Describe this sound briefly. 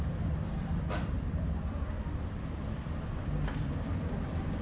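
Sharp metallic clicks and clinks of hand tools working on a Honda Activa scooter engine, a few times through, with short high ringing tones now and then, over a loud, steady low rumble.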